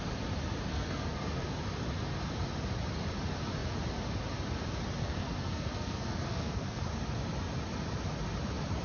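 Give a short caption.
Large waterfall plunging into a rocky canyon, heard from close above at its brink: a loud, steady rush of falling water that never changes.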